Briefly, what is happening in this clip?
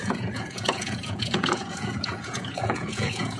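Small boat's outboard motor running at low trolling speed, a steady low drone.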